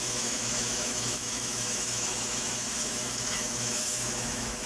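Watery tomato-and-spice masala sizzling steadily in a nonstick kadai on the stove, just thinned with water, as a wooden spatula stirs it.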